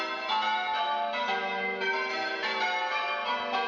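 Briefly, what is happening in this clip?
Ring of eight Taylor-cast church bells being rung in changes: a steady, unbroken sequence of bell strikes following one another in even rhythm, their ringing tones overlapping.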